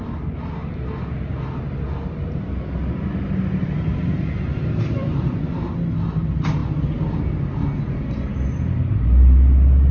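Low, steady rumble of road traffic that grows louder partway through. A heavier low surge near the end is the loudest sound.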